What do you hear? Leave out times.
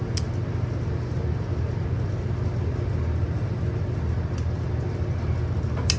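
Steady low background hum, with a few sharp metal clicks from a stainless multi-tool as its fold-out tools are worked and snapped into place.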